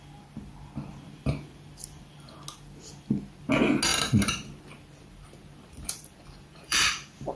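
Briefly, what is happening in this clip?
Eating sounds: a metal spoon scraping and clinking on a plate, with chewing between. Short scattered sounds.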